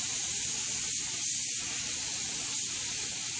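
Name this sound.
spray gun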